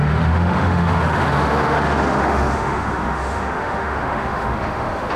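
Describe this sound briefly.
Street traffic noise.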